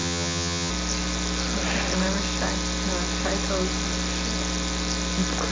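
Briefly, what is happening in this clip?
Steady electrical mains hum with a stack of evenly spaced overtones.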